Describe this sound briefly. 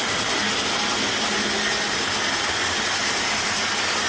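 Märklin HO-scale model train running on the layout's track.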